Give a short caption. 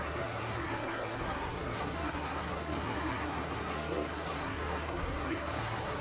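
Infiniti G37's modified 3.7-litre V6 (headers, downpipes, aftermarket exhaust) idling steadily, with people talking over it.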